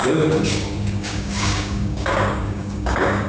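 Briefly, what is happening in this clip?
Table tennis ball clicking on paddles and bouncing on the table in quick runs of serves and returns, during backspin serve practice.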